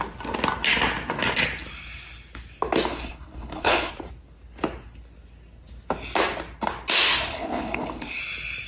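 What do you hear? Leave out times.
Small plastic interlocking building blocks clicking and clattering as they are pressed together on a wooden floor and picked out of a bowl of pieces: scattered irregular clicks and knocks.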